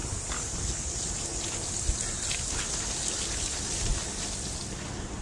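Recumbent trike tyres hissing through water on a wet concrete path, a steady spray of water noise.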